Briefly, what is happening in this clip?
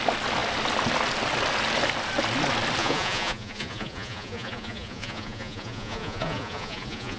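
Battered Korean fritters and dumplings deep-frying in a pot of hot oil, a dense sizzle.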